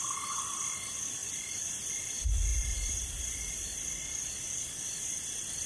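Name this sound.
cricket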